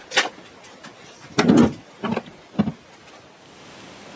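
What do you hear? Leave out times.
Hands working on the plastic interior trim of a 2004 Honda Civic.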